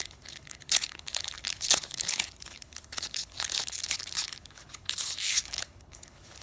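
Foil booster-pack wrapper crinkling and tearing as it is opened, in a series of crackling bursts, quieter near the end as the cards come out.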